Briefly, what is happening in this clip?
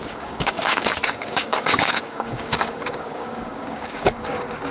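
A 17 mm wrench working loose the oil drain plug of a Honda VTX 1300S.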